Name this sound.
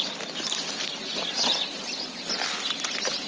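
horse hooves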